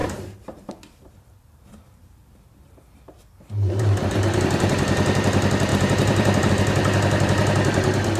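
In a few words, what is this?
sewing machine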